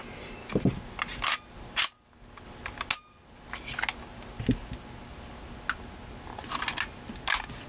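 Sharp, separate clicks and snaps of a CZ P10C polymer-frame pistol being handled for takedown as its magazine and slide are worked. The loudest click comes about three seconds in.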